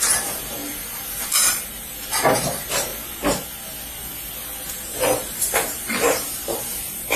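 Scattered light clicks and knocks, the sharpest about one and a half seconds in, from glass spice jars and their steel lids being handled. Underneath is a faint steady hiss of cashews frying in ghee and oil in a clay pot.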